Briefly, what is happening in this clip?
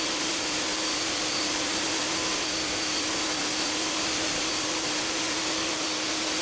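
Cold fog generator blowing insecticide solution out as a fine mist: a loud, steady blower hiss with a constant whine.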